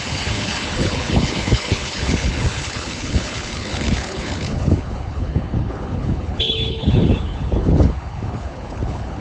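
Metal shopping cart rolling and rattling over concrete, over a hiss of car noise that drops about five seconds in. About seven seconds in, a short car-horn beep.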